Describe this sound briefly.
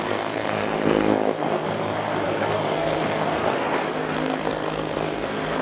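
Single-rotor drone's motor and propeller whining, heard from the camera it carries, the pitch gliding up and down as the throttle changes, over a rush of air noise.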